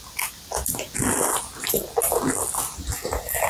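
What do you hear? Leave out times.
Close-miked eating of a caramelized kouign-amann pastry: a series of crisp, crunchy bites and crackling crust, with chewing in between.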